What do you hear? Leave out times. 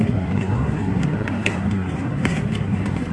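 Steady low rumble of city traffic.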